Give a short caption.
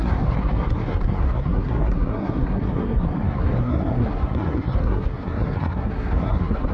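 Wind buffeting the microphone of a moving vehicle's camera, over a steady rumble of road and engine noise.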